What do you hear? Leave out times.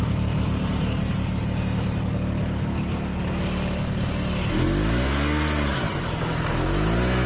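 Yamaha Bravo snowmobile's single-cylinder two-stroke engine running steadily under way.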